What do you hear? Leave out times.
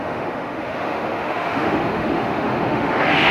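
Turbulent river water of a tidal bore rushing and churning in a steady wash of noise, with wind buffeting the microphone.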